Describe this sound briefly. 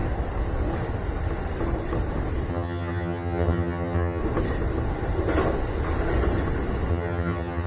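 Electric train running along the track at speed: a steady rumble of wheels and running gear on the rails, with a few faint knocks.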